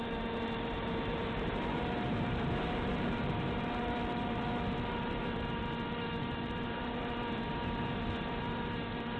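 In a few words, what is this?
model airplane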